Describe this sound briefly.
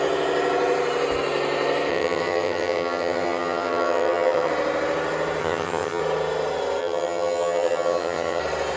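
Radio-controlled model Fendt 1050 tractor driving with a loaded log trailer: a steady engine-like drone that swells and eases several times.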